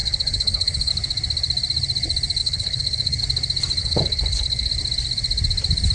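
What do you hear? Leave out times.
A chorus of frogs calling, a steady high-pitched trill that doesn't let up, over a low rumble.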